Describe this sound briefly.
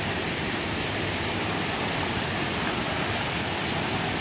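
Steady rush of shallow creek water running over rock ledges and riffles.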